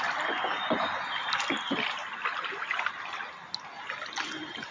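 Kayak paddling on a slow river: faint water trickling and dripping, with a few small splashes as paddle blades dip in and come out.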